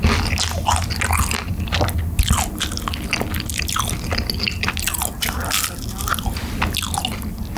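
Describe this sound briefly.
Bites into crisp bhc Bburinkle fried chicken: the seasoned coating crunches and crackles as it is bitten and chewed, in a close, continuous run of many small crunches.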